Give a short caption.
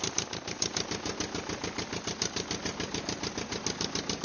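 Aircraft piston engine running steadily at a raised speed, with a fast, even stream of firing pulses.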